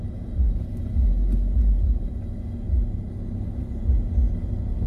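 Low, uneven rumble inside a car's cabin as it crawls in slow, stop-and-go traffic.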